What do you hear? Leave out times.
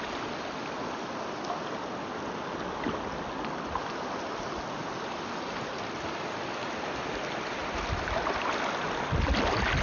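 Shallow river water running steadily around a drifting packraft.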